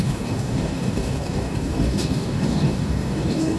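Heritage railway passenger coach running along the line with a steady low rumble, and three sharp knocks about a second apart as the wheels pass over rail joints.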